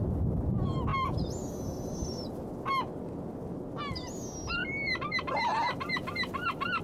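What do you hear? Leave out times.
Gulls calling.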